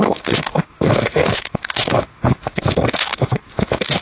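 Masking tape being pulled off the roll and pressed onto paper: a quick, irregular run of crackling and scraping with a few short pauses.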